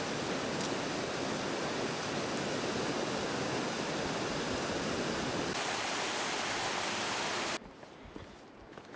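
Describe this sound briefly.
Mountain stream rushing over boulders, a loud, steady wash of water that changes level abruptly a couple of times.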